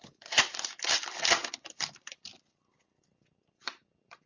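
Foil wrapper of an Upper Deck hockey card pack crinkling and tearing as it is ripped open by hand for about the first two and a half seconds, followed by a couple of faint brushes of the cards being handled.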